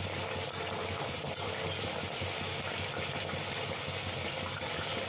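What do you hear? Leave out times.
Mathri dough discs deep-frying in hot oil in a kadai: a steady bubbling sizzle with scattered small pops.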